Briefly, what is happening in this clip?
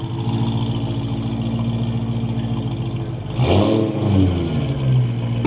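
Audi 4.0T twin-turbo V8 fitted with a blow-off valve, revving and accelerating hard, its pitch rising and falling through the gears across a few abruptly cut clips.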